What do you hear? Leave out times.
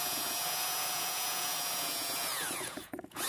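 Electric drill running in bursts.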